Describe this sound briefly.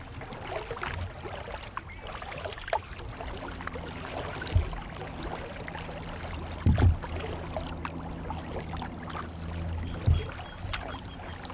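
Small waves lapping and slapping against a kayak's hull as it moves across a lake, with a few sharp knocks.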